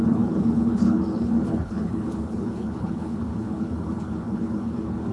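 Vehicle engine running steadily, a muffled low hum that drops a little about one and a half seconds in.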